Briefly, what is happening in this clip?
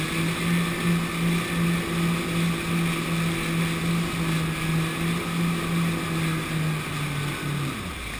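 Small motorboat's engine running steadily at cruising speed, water rushing past the hull.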